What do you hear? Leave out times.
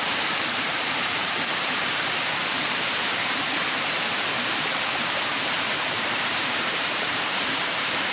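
Steady rushing water, an even hiss with no breaks or separate events.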